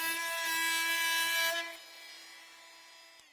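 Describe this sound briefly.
Bosch oscillating multi-tool running with a steady high-pitched buzz.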